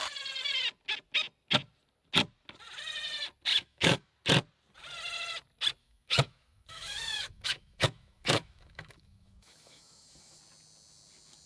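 DeWalt cordless driver driving screws into pressure-treated pine gate boards: about a dozen short trigger bursts and three longer runs of under a second, each with a rising motor whine, separated by abrupt silences. The tool work stops about nine and a half seconds in, leaving a faint steady outdoor background.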